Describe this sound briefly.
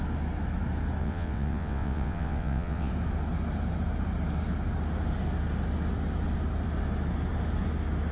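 Steady low mechanical rumble with a deep, even hum, like an engine running at idle.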